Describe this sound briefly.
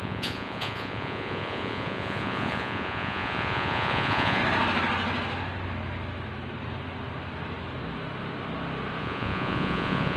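Steady background rumble with a low hum.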